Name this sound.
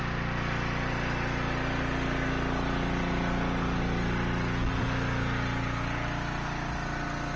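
generator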